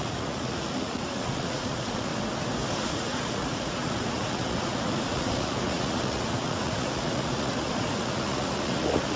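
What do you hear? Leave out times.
Hurricane-driven surf breaking heavily on a beach, a steady rushing roar of waves mixed with wind buffeting the microphone.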